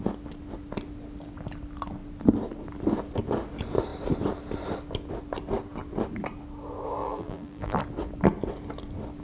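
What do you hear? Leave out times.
Close-miked chewing of a chocolate-glazed pastry.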